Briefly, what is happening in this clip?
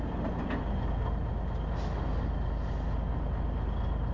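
Diesel engine of a Peterbilt 362 cabover semi, with road noise, heard from the load on its trailer.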